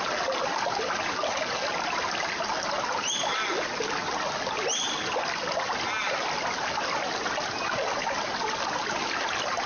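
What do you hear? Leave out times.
Shallow river rippling over rocks: a steady babble of running water, with brief high chirps now and then.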